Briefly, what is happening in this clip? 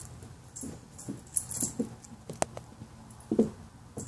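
Two kittens scampering and pouncing at a feathered wand toy on carpet: irregular soft thumps and knocks of paws and bodies, with short light rustles and rattles from the toy.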